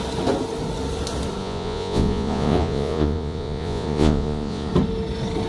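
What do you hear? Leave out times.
Metal roofing-sheet roll-forming machine running: a steady mechanical hum with a held tone, broken by scattered clanks and knocks.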